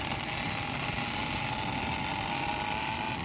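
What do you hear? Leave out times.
Several small motorcycle and scooter engines running steadily at low speed in a slow procession, their pitch wavering a little.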